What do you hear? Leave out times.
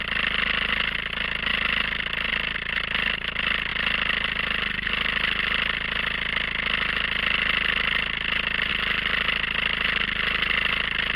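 ATV engine idling steadily, with a constant hiss over it.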